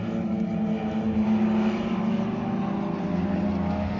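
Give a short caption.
Classic saloon race cars running hard through a corner, their engines at high revs with the pitch rising and falling as they accelerate and shift.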